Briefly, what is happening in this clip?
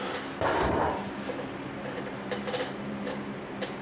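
A pot lid clattering against a pan on the stovetop.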